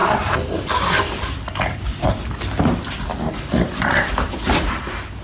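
A dog squirming and rubbing its body against carpeted stairs: irregular scuffing and rubbing sounds.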